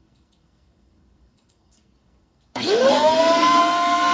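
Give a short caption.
Self-emptying base station of a Light 'n' Easy robot vacuum.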